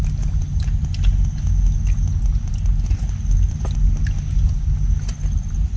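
Wet mud squelching with scattered soft clicks and scrapes as a gloved hand and a metal crab hook probe down a mud crab's burrow in mangrove mud. A thin steady high tone and a low rumble run underneath.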